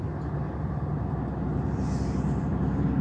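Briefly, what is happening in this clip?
Truck engine running steadily at cruising speed, with road and tyre rumble, heard from inside the cab.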